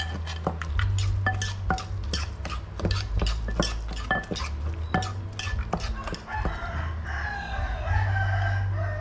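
Wooden pestle pounding in a clay mortar, mashing cooked fish, about three knocks a second. About six and a half seconds in, a rooster crows once, a long wavering call of about three seconds.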